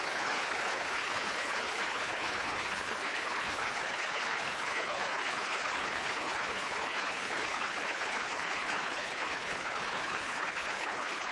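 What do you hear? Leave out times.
Large concert audience applauding.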